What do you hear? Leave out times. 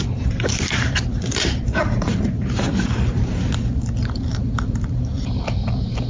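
Scattered soft crackles and rustles of plastic film and card being handled up close, as self-adhesive holographic film is peeled from its gridded backing sheet and a glossy photo card is turned over, with a low steady hum underneath.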